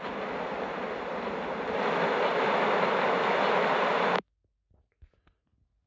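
Steady, loud hissing noise from a trail camera clip's audio track, played back on a phone. It steps up in loudness about one and a half seconds in, then cuts off abruptly as playback stops, leaving only a few faint clicks.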